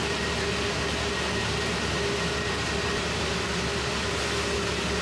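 Steady rushing noise of a commercial wok range's gas burner heating oil in a wok, mixed with the hum of kitchen ventilation, with a faint steady tone running through it.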